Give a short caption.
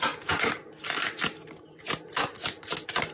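A deck of tarot cards being shuffled by hand.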